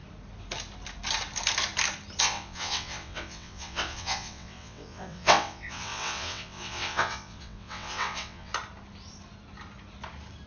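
Plastic toy construction vehicles being handled: an irregular run of clicks, rattles and knocks, with the loudest knock about five seconds in followed by about a second of scraping.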